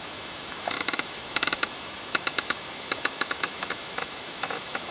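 A series of short creaks and ticks from a homemade bushcraft chair of lashed logs as it takes a person's weight when she sits down and leans back.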